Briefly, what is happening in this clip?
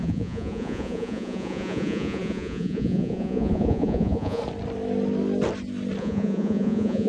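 Yamaha YFZ450R quad's single-cylinder four-stroke engine running hard under steady throttle.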